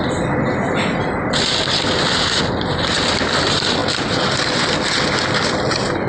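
Crumpled packing paper crinkling and rustling as hands pull it out of a shoebox, starting about one and a half seconds in as a dense run of small crackles.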